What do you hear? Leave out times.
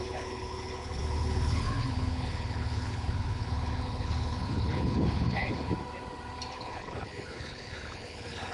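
Forklift engine running steadily while it holds a car up on its forks.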